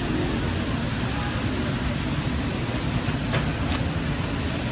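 Steady hiss and low rumble of kata kat gravy bubbling and steaming on a large hot iron tawa, with a single sharp click about three and a half seconds in.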